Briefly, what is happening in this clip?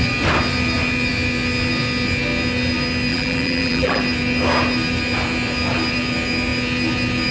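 D80 electric curtain motor running with a steady whine of several constant tones as it draws the curtain.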